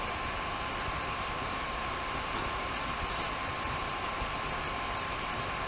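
Steady hiss with a thin, constant high-pitched tone running through it: the recording's background noise, with no distinct sound standing out above it.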